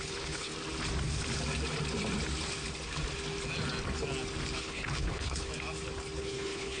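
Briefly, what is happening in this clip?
Sounds of a small fishing boat at rest on open water: a steady hum, water lapping at the hull, and wind buffeting the microphone.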